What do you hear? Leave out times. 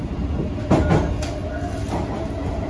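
SMRT C151C metro train heard from inside the car as it pulls away.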